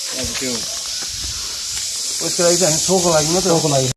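A man's voice talking in two short stretches, over a steady high-pitched hiss.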